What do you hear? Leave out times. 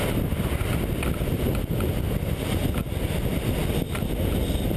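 Inline skate wheels rolling fast on asphalt under a downhill skater, with wind rushing over the microphone.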